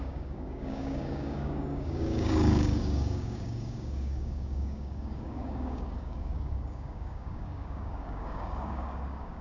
Lake St. bridge - Lake St. bridge, auto traffic passing with CTA Elevated train passing overhead